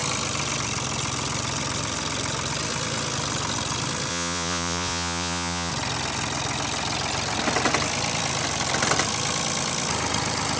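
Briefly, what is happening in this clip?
Fiat 480 Special tractor's three-cylinder diesel engine running steadily under load as the rear tyres dig into the soil.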